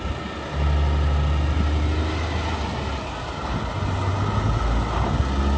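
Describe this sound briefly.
Heavy diesel road trains driving past: a steady low engine drone with tyre noise.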